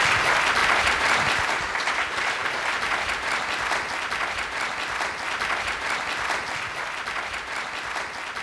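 Audience applauding, loudest at first and slowly dying away.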